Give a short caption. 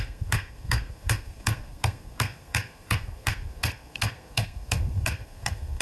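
Batoning wood.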